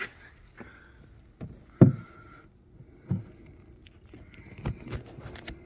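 Handling noises: plastic sheeting rustling and a few scattered knocks and bumps, the loudest a single thump a little over one and a half seconds in.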